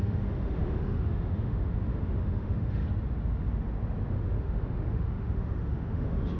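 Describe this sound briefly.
Motorcycle riding in traffic: a steady engine hum over road and wind rush.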